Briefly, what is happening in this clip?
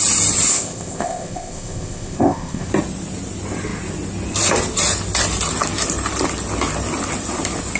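Roasted poha (flattened rice) tipped from a steel bowl into hot milk in a steel pot.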